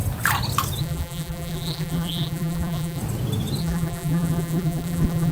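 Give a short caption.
Madagascar teal ducklings peeping faintly: short, scattered high peeps.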